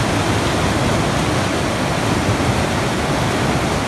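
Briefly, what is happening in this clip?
Muddy floodwater rushing in a steady torrent through piled logs and debris.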